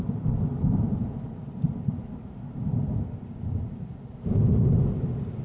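Thunder rumbling, swelling again about four and a half seconds in.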